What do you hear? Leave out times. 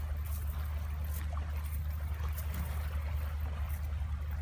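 Steady low rumble of outdoor background noise, with faint scattered rustles and ticks as a cast net is sorted by hand on grass.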